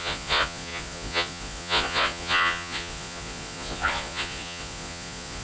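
Salt being scooped by hand from a plastic jar and dropped into a pot of water on a gas stove: a scatter of light clicks and taps, the sharpest a little before halfway.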